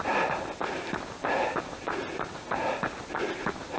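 Running footfalls on a tarmac road, a steady beat of about three steps a second.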